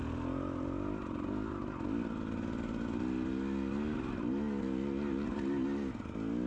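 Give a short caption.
Dirt bike engine being ridden, its pitch rising and falling over and over with the throttle.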